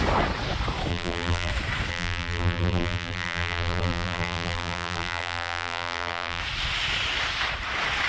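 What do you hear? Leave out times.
Wind buffeting a GoPro's microphone during a fast ski descent.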